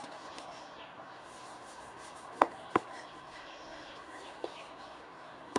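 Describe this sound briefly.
Knife tapping sharply against a plastic cutting board while slicing grilled chorizo.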